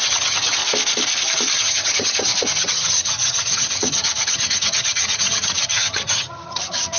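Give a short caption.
Quick, even hand-rubbing strokes as a part of a Rock-ola 443 jukebox mechanism is buffed clean of wear.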